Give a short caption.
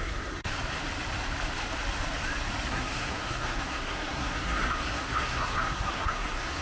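Steady outdoor background rumble and hiss.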